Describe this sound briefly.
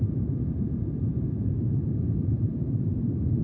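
Airliner engines and airflow heard from inside the passenger cabin during the descent to land: a steady, loud low roar with a faint constant whine above it.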